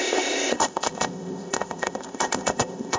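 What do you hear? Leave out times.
Workbench sounds: clicks and knocks of tools and wood pieces being handled and set down.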